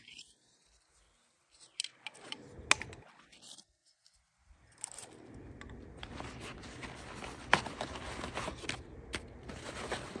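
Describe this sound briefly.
Camping gear being handled and unpacked from a nylon backpack: fabric rustling and scraping, crinkling packaging and a few sharp clicks.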